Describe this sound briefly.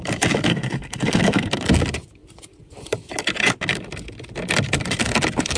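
Hard plastic dash trim clicking, rattling and scraping in quick irregular bursts as a BMW E36 climate control unit is worked into a tight dash bezel opening.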